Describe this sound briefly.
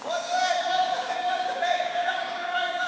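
Indistinct voices echoing in an indoor ice rink.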